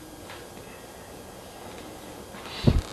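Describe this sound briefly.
Handling noise as headphones are put on.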